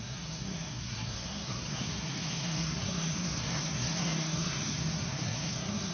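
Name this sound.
engine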